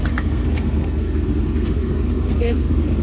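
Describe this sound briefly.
Small shuttle bus engine idling, a steady low rumble, with scattered light clicks and knocks as passengers climb aboard.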